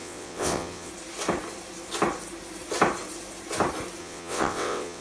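A chef's knife chopping carrots into rough dice on a wooden chopping board: about seven separate knocks a little under a second apart. Under them runs the soft steady sizzle of vegetables sweating gently in a pot.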